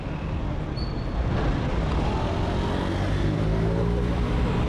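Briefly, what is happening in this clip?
A large vehicle running close by.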